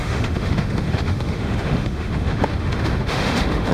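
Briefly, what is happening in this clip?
Wind buffeting the microphone of a camera riding on a moving motorcycle: a steady rush that swells and eases in gusts.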